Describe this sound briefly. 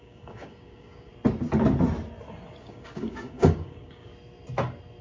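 Sheet-metal access panel of an electric garage heater being handled and pulled off.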